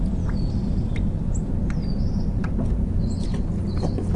Befriending a horse at the blueberry farm, Hockley, Texas - Horse at Chmielewski’s Blueberry Farm
Horse drinks, swallows, licks the salt lick, investigates mics and is otherwise awesome. Cicadas, other bugs, numerous birds, airplane traffic
Church Audio CA-14 omnis on sunglasses, dangling (not prepared that day) > Tascam DR100 MK2
Hockley, TX, USA, 29 May, 02:59